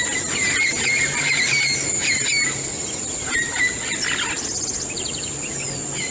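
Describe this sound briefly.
Tropical swamp-forest ambience.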